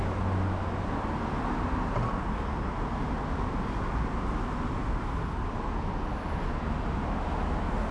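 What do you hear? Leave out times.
Steady urban road-traffic noise from passing vehicles, an even wash of sound with a strong low rumble.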